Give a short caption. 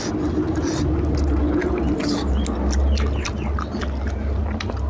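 Wet, sticky clicks and squelches of oily fingers pulling meat off a spicy mutton-head curry, with chewing sounds.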